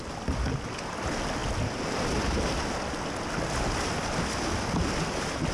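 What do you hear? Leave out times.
Whitewater rapids rushing and splashing around a kayak, with heavy low wind and water rumble on the camera microphone.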